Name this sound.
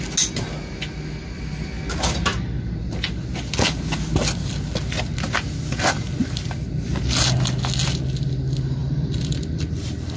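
metal clanking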